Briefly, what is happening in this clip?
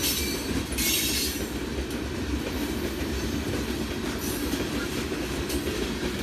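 Freight cars of a limestone train rolling past close by: a steady low rumble of steel wheels on rail, broken several times by short, high-pitched wheel squeals.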